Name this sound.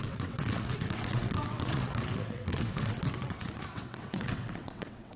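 basketball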